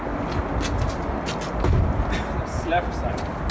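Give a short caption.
Hydraulic walking-floor drive of an aggregate trailer running.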